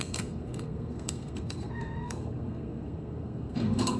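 Paper sweetener packets being torn open and emptied into a mug: light crinkling and tearing clicks. About two seconds in there is one short high tone that rises and falls.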